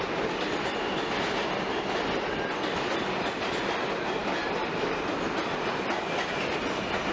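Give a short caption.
New York City subway F train pulling out of an elevated station.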